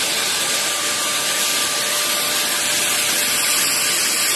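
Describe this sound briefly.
Electric cold fogger (ULV sprayer) spraying insecticide mist.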